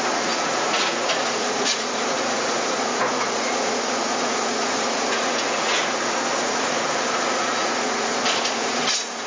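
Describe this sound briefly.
Lead cathode casting machine running: a steady mechanical hum over a loud hiss.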